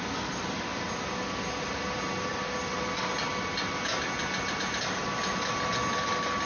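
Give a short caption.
TCM horizontal hydraulic baler running: a steady machine hum with several held tones.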